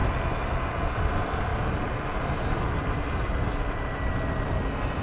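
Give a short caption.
Electric dirt bikes riding down a street: a steady low rumble of wind and road noise, with a faint motor whine that rises and falls.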